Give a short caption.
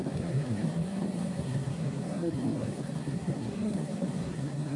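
Interior running sound of a Nishitetsu 5000 series resistance-control electric train at speed: a steady rumble of wheels on rails under the traction motors' hum, with occasional rail-joint clacks.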